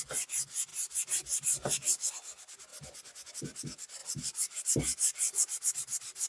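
Finest-grit (400) sanding sponge rubbed quickly back and forth by hand along the edge of a wooden board: a scratchy rasping at about five or six strokes a second. This is the last, finest pass, meant to close the open pores of the edge so it can be painted.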